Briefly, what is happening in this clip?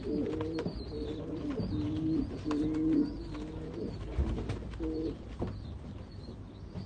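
Domestic pigeons cooing over and over, several coos overlapping.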